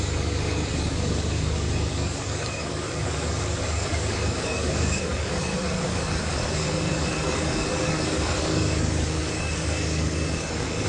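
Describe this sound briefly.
John Deere tractor's diesel engine running steadily as the tractor drives along a road, heard from the driver's seat over a steady rush of wind.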